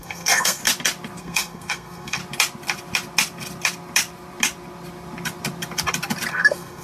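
Chef's knife chopping a bell pepper on a plastic cutting board: sharp knocks of the blade striking the board at about three a second, turning into quicker, lighter taps near the end.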